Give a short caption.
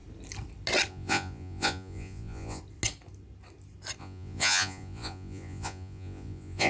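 Close-up eating sounds of a person chewing chicken biryani: quiet chewing broken by about ten scattered sharp clicks and a few short rustling scrapes.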